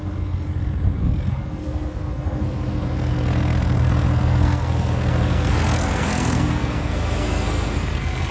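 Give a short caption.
Tractor diesel engine working under load, its speed rising and falling.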